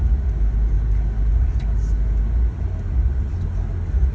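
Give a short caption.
Steady low rumble of a car's engine and tyres heard inside the cabin while driving.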